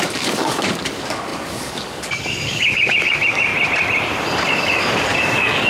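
Outdoor ambience: a steady rushing noise, with a bird trilling rapidly about two and a half seconds in and more faintly near the end.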